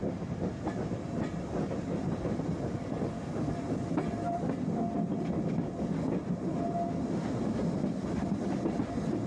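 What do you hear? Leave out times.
Steam-hauled train pulling away, heard from a carriage window: the locomotive's exhaust beats and the wheels' clickety-clack come quicker and grow louder as the train gathers speed, over a steady hiss.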